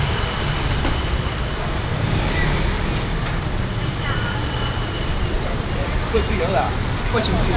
Zhongzheng Rd., East Dist., Chiayi City - Walking on the road
Walking in the traditional market, Traffic sound, Bird sound
Chiayi City, Taiwan, 18 April 2017